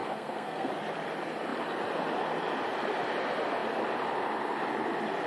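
Small sea waves breaking and washing up a sand-and-pebble beach: a steady rush of surf.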